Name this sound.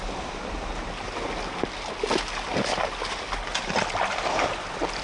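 water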